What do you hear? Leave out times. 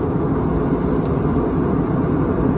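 Airliner cabin noise in flight: a steady low roar of engines and rushing air.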